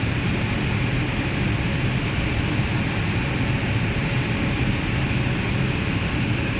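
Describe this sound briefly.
Steady drone of equipment-room cooling fans and air conditioning, an even rushing noise with a low hum underneath.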